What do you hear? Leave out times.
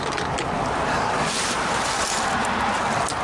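A few light metallic clicks of tools being picked out of a socket-set case, over a steady rushing background noise.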